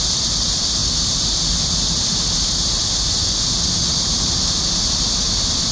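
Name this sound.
bulbul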